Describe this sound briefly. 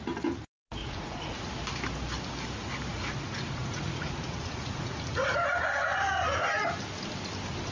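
Oil sizzling steadily as whole fish fry in a wok.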